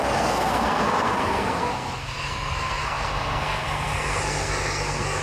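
A car passing close by, its road noise swelling and fading over the first two seconds, followed by the steady low drone of car engines from the race's following cars.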